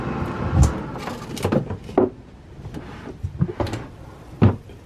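Clicks and knocks of a CheFavor countertop air fryer being handled: it is unplugged and its door is lifted open. There is a solid knock about a second in, a few lighter clicks, and a sharp clack near the end.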